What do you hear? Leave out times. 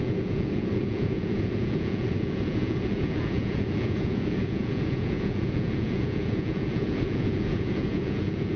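Steady cabin noise inside a Swiss Boeing 777-300ER on approach: the low drone of its GE90-115B engines blended with rushing airflow, heard through the cabin wall at a window seat.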